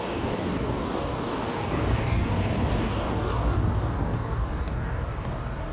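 Street traffic: a steady rush of passing cars with a low engine rumble that grows a little louder about one and a half seconds in.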